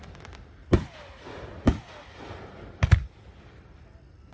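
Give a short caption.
Aerial firework shells bursting in quick succession.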